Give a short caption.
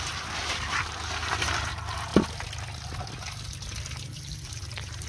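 Running water pouring and splashing into a metal pan as parboiled crawfish are rinsed and rubbed by hand under the stream.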